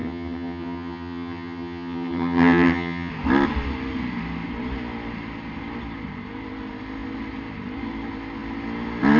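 Dirt bike engine running along a rough trail, with two sharp bursts of throttle about two and a half and three and a half seconds in, the pitch rising and falling each time.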